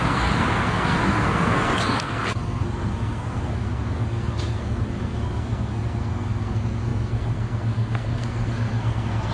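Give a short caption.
Diesel locomotive engine idling.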